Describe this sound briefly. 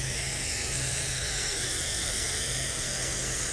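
Gravity-feed paint spray gun hissing steadily as compressed air atomises primer surfacer onto a panel.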